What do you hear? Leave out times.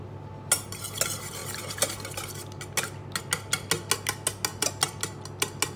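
Wire balloon whisk beating eggs in a stainless steel bowl.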